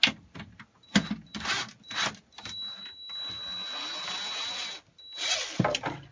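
Cordless drill/driver backing screws out of wooden wall slats: a few short bursts of the motor, then a steady run of about two and a half seconds, with clicks and knocks of handling around it.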